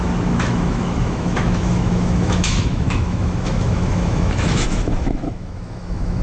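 Steady low hum of running machinery over outdoor street noise, with several sharp knocks scattered through it; the whole gets quieter about five seconds in.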